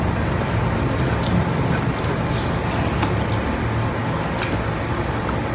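Eating sounds of people chewing rice and fried fish picked up by hand, with scattered short smacks and clicks about once a second. A steady low rumble underlies them throughout.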